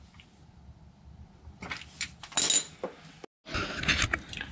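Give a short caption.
Socket ratchet clicking in short, irregular runs as bolts on the shifter cable bracket at the transmission are turned.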